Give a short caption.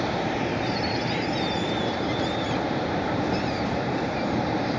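Steady low noise of a large bulk carrier passing on the river, mixed with wind, with faint high calls of water birds scattered through it.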